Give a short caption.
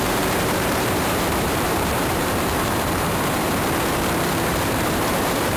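Multiplex Magister RC model airplane's motor heard from the onboard camera, a steady drone buried in heavy, overloading wind noise.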